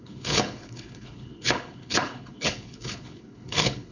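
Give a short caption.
Chef's knife slicing a red onion into wedges on a cutting board.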